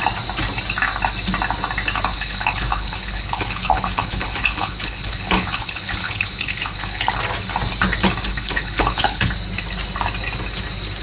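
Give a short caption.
Whole wheat grains being washed by hand in a plant-pot saucer: tap water running onto the grains, and fingers stirring and rubbing the wet grains, with small splashes and many small crackling clicks.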